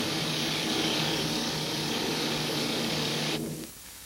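Steady low engine drone with a hiss over it, cutting off shortly before the end.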